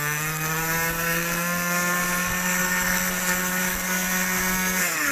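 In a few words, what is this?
brush cutter engine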